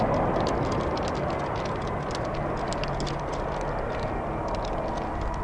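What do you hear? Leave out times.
Jet noise from a Boeing C-17 Globemaster III's four turbofan engines as it comes in to land.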